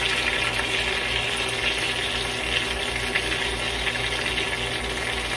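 Lumpia shanghai (Filipino spring rolls) frying in shallow oil in a nonstick wok, with a steady sizzle throughout.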